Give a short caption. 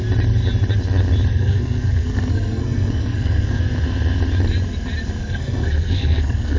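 Lamborghini Gallardo's V10 engine heard from inside the cabin at speed on track, its pitch rising and falling as it pulls through the gears, over steady road and wind noise.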